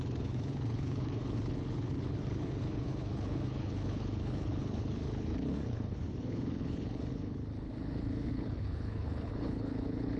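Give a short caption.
Dirt bike engine running under way on a ride, its note rising and falling as the throttle is worked.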